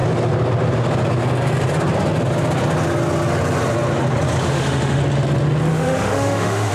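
Several semi-late model dirt race cars' engines running together on the track, a loud steady drone with the pitch wavering as individual cars rev and pass.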